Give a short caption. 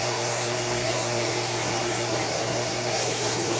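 Lifted mud-bogging pickup on oversized mud tires, its engine running hard at high revs as it churns through a mud pit.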